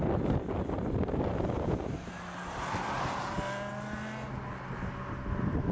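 A 2009 Honda CBR600RR's inline-four engine passes close by at moderate speed, ridden gently while the new engine is run in. Its note peaks about three seconds in, then drops in pitch as the bike rides away. Wind buffets the microphone before it arrives.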